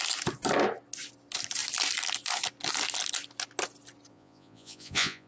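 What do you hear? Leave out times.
Foil wrapper of a hockey card pack being torn open and crinkled by hand, in several bursts of tearing and rustling.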